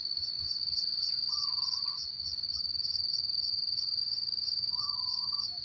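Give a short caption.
Steady chorus of insects.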